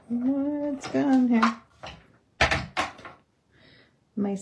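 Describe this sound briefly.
Clicks and knocks from a Stampin' Up! mini cut-and-emboss machine as a die sandwich is pushed in and the hand crank is worked.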